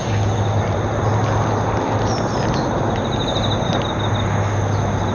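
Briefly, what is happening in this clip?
Outdoor park ambience: insects trilling in quick pulses.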